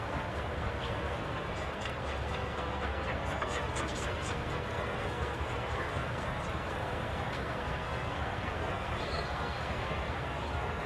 allotment, Neukölln, Berlin - demolition of Magna factory
sounds of demolition of former CD factory Magna, from a distance. the factory lies within the route of planned A100 motorway.
(SD702, AT BP4025)